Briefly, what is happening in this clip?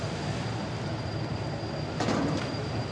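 ShinMaywa US-2 flying boat's four turboprop engines running as it taxis across the water: a steady drone with a high turbine whine held on one pitch.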